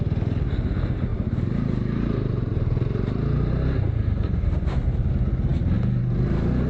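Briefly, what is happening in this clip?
Motorcycle engine running as the bike is ridden slowly, the sound holding steady.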